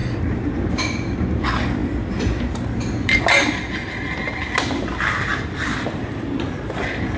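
Metal canning-jar rings and lids clinking and clattering on a hardwood floor as a baby handles them. There are several separate knocks; the loudest, about three seconds in, rings briefly.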